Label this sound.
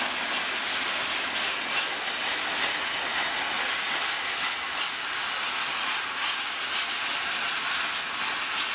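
diesel locomotive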